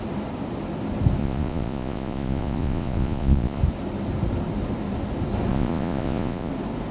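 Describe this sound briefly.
JR 115 series electric train rolling slowly past: a low rumble with a steady hum.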